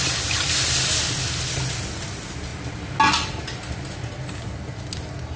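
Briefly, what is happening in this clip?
Water poured into a hot wok of sautéed tomato and pineapple, hissing and sizzling as it hits the pan.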